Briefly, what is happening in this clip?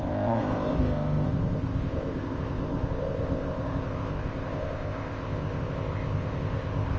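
Toyota 86's 2.0-litre flat-four engine being driven with a manual gearbox, revs climbing and falling over and over.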